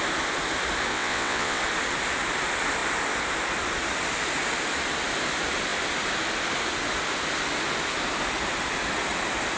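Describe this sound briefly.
Steady rush of a mountain stream and waterfall pouring over rocks.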